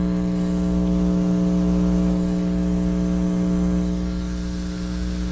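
Slight, steady electrical hum from a budget powered subwoofer box with a built-in amplifier, turned up near full volume with nothing playing: the amp's idle hum, a flaw of the unit. Heard close up at the speaker, it eases a little about four seconds in.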